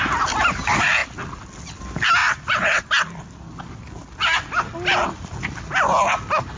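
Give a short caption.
A crowd of foxes, mostly red foxes, yipping and whining in short high calls that overlap, squabbling over food.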